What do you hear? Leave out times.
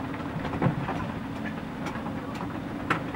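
A sailing yacht at anchor in strong wind, heard from inside the cabin: a steady low rush of wind with about six sharp, irregular knocks and ticks from the rigging and the boat working, the kind of night noise of halyards banging on the mast.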